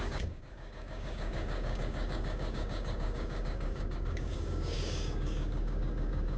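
Mack Pinnacle semi truck's diesel engine idling steadily just after a cold start at about −16 °C, its coolant still below freezing. A thump comes about half a second in, after which the engine sounds more muffled, and there is a short hiss near the middle.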